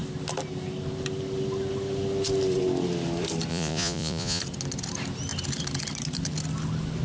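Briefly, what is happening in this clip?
Metal hand tools and engine parts clinking and knocking as a Honda XL250 single-cylinder engine is taken apart.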